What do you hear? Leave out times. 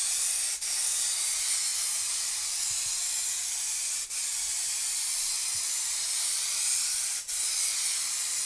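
Aerosol spray paint can hissing in one long continuous spray.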